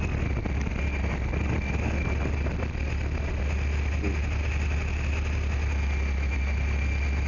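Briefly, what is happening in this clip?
Motorcycle engine running steadily while riding, heard from the bike with wind and road noise.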